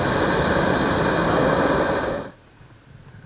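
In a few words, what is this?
balloon burner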